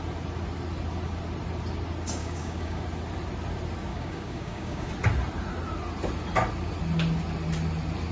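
Inside a Tokyo Metro 18000 series commuter train car: a steady low hum from the car's equipment. About halfway through there is a sharp thump and a brief falling tone, then a few light clicks and a short steady low tone.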